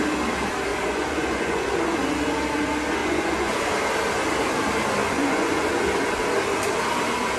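Steady, even rushing noise like a fan or air conditioner, with faint low tones shifting up and down beneath it.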